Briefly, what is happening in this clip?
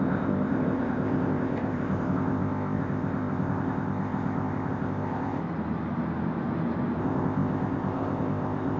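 Steady road and engine noise inside a moving vehicle's cabin at motorway speed.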